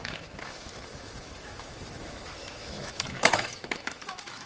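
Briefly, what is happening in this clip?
Skateboard wheels rolling on smooth concrete, with several sharp clacks of boards hitting the ground.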